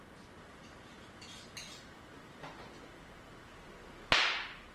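A metal palette knife clinking off-picture: a few faint light taps, then one sharp clink about four seconds in that rings briefly and fades.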